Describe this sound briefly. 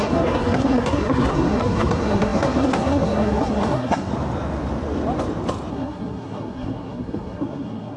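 Ffestiniog Railway narrow-gauge passenger carriages rolling close past, their wheels clattering over the rail joints with many sharp clicks.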